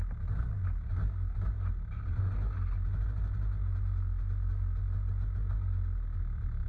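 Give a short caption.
Racing kart engine catching with a few irregular knocks and sputters.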